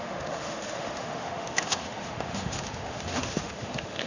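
Handling of tangled washed-up rope, netting and seaweed on a pebbly shore: soft rustling with a few scattered sharp clicks, the clearest pair just under two seconds in, over a steady background wash.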